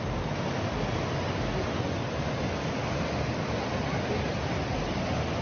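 Pykara Falls: river water rushing over rocky rapids and cascades in a steady, unbroken rush of white water.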